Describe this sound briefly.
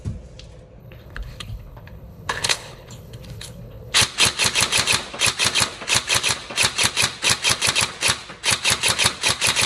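Tokyo Marui HK416D Devgru Next Generation Recoil Shock airsoft electric gun firing on full auto in several long bursts of rapid, evenly spaced shots.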